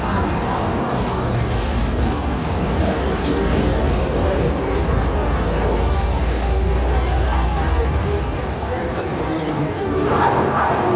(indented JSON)
{
  "title": "Südstadt, Kassel, Deutschland - Kassel, documenta hall, motor installation",
  "date": "2012-09-13 15:50:00",
  "description": "Inside the documenta hall during the documenta 13. The sound of a motor exhibition by Thomas Bayrle. In the background the sound of the exhibition visitors.\nsoundmap d - social ambiences, art places and topographic field recordings",
  "latitude": "51.31",
  "longitude": "9.50",
  "altitude": "149",
  "timezone": "Europe/Berlin"
}